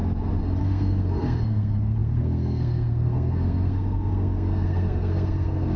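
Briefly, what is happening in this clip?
Engine of a 3rd-gen Toyota 4Runner rock crawler running under load at low speed, its pitch rising and falling a couple of times as the throttle is worked over boulders.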